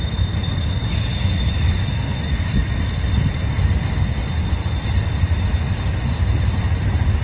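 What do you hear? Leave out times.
Intermodal freight train of container well cars rolling past with a steady low rumble of wheels on rail.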